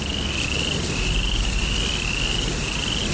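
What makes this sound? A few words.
animal call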